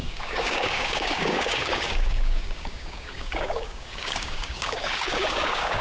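Water splashing in two rough bursts, about half a second in and again around four seconds in, as a small bass hits a topwater frog lure and is fought to the boat.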